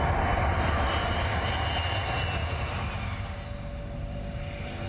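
Jet airliner engine noise, loud and steady, with a high whine that falls in pitch over the first few seconds as the plane passes. The hiss eases off toward the end.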